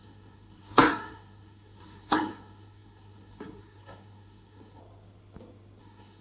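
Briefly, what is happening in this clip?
Chef's knife slicing a carrot into rounds on a wooden cutting board.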